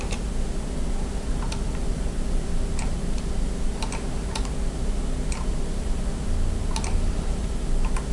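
Computer mouse clicking: about ten sharp single clicks at irregular spacing, some close together, over a steady low hum.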